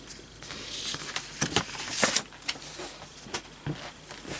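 Paper instruction sheets being handled and turned: a run of rustles and light clicks and taps, busiest about two seconds in.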